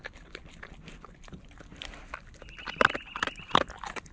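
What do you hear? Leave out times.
Dog crunching dry kibble, a run of irregular crisp crunches.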